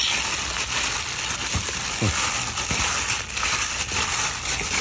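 Plastic bag worn as a glove crinkling and rustling as a hand kneads raw lamb ribs in a herb marinade, with wet squishing of the meat and small clicks against the steel bowl.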